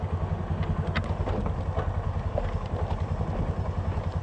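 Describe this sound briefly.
A vehicle engine running steadily at low revs as the rig rolls along a dirt trail behind a dog team, with a few scattered knocks and clatter from the rig.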